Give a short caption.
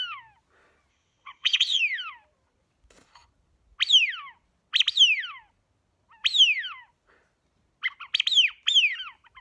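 A wigeon call worked by sucking rather than blowing, imitating the drake wigeon's whistle.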